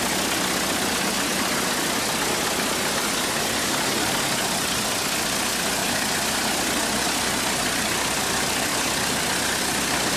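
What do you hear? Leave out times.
1910 Wright Brothers aeroplane engine No. 20, an early four-cylinder inline engine, running loudly and steadily on its test stand.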